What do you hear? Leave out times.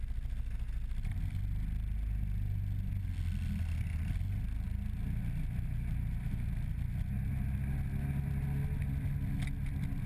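ATV engine running under way on a rough gravel trail, a steady low drone that rises a little in pitch now and then as the throttle is opened. Scattered knocks and rattles from the machine jolting over bumps.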